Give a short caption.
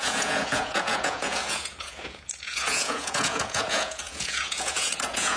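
Thick, fluffy humidifier-grown freezer frost being crushed and sifted under a gloved hand, with dense small crunches and crackles.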